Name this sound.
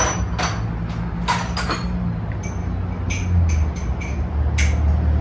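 hand tools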